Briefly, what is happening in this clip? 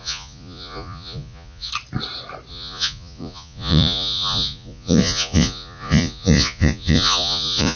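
Close-up chewing and mouth sounds of someone eating rice, with breath through the nose. Scattered sharp clicks, in clusters, come from a metal fork against a stainless steel bowl.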